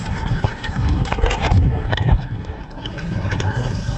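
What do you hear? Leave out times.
Water rushing past an underwater camera, low and uneven.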